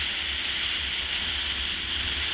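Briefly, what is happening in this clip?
Rushing wind on the microphone of a Honda VTR1000 V-twin motorcycle cruising at steady road speed, with the bike's engine drone held steady beneath it.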